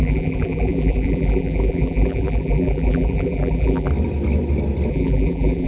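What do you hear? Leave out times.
Semi-truck diesel engine idling steadily, a constant low-pitched drone.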